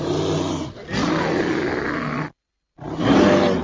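Brown bear growling and roaring in deep, rough bouts that start and stop abruptly: one breaks off about a second in, another ends around two and a half seconds, and the last starts about three seconds in.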